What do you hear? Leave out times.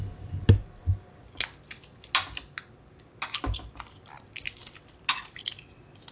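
Cockle shells being pried open with a metal spoon.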